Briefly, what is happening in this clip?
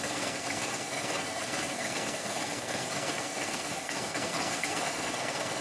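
1923 Ford Model T's four-cylinder flathead engine idling steadily, warming up after a cold start with a newly fitted exhaust manifold.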